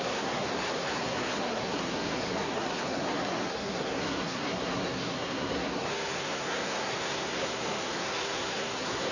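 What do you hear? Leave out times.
Loud, steady rush of freefall wind over the skydiving camera's microphone.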